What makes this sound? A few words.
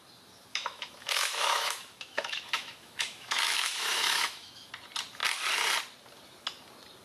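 impact driver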